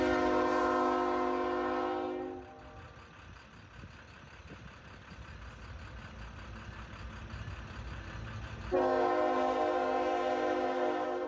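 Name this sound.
train horn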